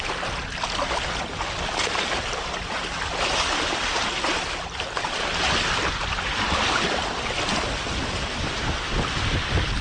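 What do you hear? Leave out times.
Water rushing and splashing along a sailboat's hull as the bow wave breaks under sail.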